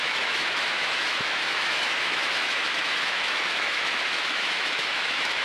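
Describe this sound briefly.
Heavy rain pouring steadily, a dense hiss.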